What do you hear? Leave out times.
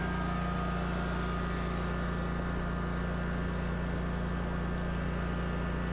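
Zero-turn riding mower's engine running steadily under load as it pulls a weighted plug aerator across a lawn.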